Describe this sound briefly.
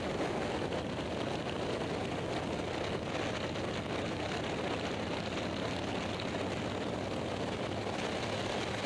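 Motorcycle engine running steadily while riding, heard from an onboard camera with wind rushing over the microphone.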